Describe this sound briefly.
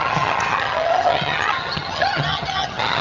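Basketball bouncing on a hardwood gym floor as a player dribbles.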